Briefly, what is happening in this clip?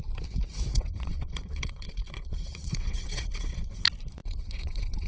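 Underwater recording: a steady low rumble of water moving around the camera, with many short scattered clicks and crackles.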